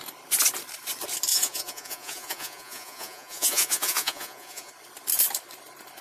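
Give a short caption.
Hand ratchet wrench clicking rapidly as bolts are run in on a car's front brake assembly: a long, even run of ratchet clicks, a short pause.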